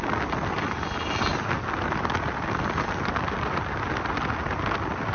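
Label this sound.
vehicle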